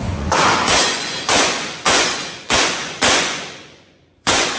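Revolver fired seven times in a stage string. The first two shots come quickly, the next four about one every half second, and the last after a pause of over a second. Each shot rings with a long echo off the walls and ceiling baffles of an indoor range.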